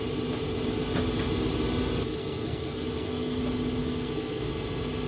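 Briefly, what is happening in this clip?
Electric train running steadily.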